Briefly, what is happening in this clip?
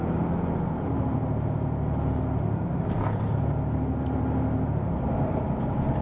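Hino PDG-KV234N2 diesel route bus running, its engine drone shifting in pitch as it drives, with scattered short clicks and rattles.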